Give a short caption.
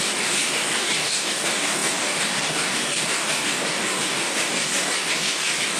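Narrow gauge steam train under way, heard from aboard: a steady rush of wheels clattering on the rails mixed with steam hiss.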